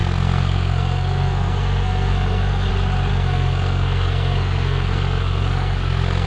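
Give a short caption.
John Deere 5105 tractor's three-cylinder diesel engine running steadily under load as it hauls a loaded soil trolley, a constant low engine drone.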